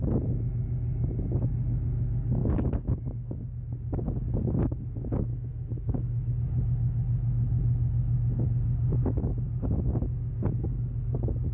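Wind buffeting the microphone in irregular gusts over the steady low hum of a cargo ship's machinery under way.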